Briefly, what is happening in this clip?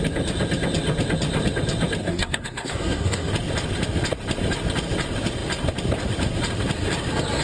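Pannier tank steam locomotive running along the line, heard from a camera fixed to its front: a steady rumble of wheels on the rails.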